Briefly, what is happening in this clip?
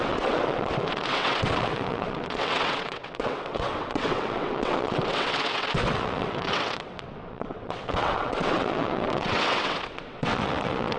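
Large display fireworks going off: rapid sharp bangs of comets and aerial shells launching and bursting over continuous crackling.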